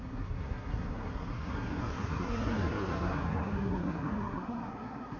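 A passing vehicle: a broad rush of noise that builds over about three seconds and then fades away.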